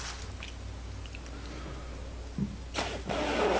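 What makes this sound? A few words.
paper wrapper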